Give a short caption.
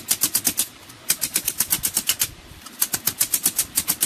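TIG welding arc giving a steady buzz with a few clicks.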